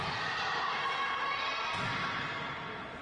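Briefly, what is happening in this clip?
Volleyball rally in a large gymnasium: the ball struck with several sharp hits, about four, against a continuous background of players' and spectators' shouting voices, echoing in the hall.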